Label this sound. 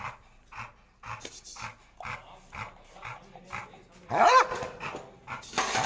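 dog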